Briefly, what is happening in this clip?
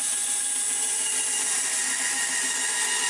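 Bandsaw running and cutting through a block of lime wood, a steady whirring drone with an even hiss.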